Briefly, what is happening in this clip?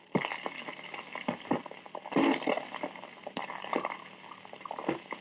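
Crackling static and hiss from the Dallas Police Dictabelt recording of radio channel 2, played back at half speed, with scattered clicks and a few short bursts of louder noise.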